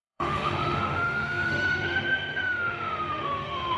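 Emergency vehicle siren wailing over street noise: one slow rise in pitch to a peak about halfway through, then a slow fall. The sound cuts in abruptly just after the start.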